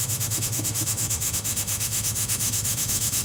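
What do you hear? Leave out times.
Sandpaper being rubbed by hand along a KA-BAR knife's steel blade to take it back to bare silver before bluing.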